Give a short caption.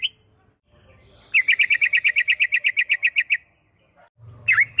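Yellow-vented bulbul singing: first a string of short, varied chirping notes.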